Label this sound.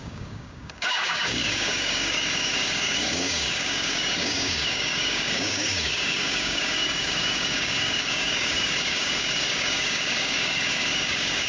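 motorcycle engine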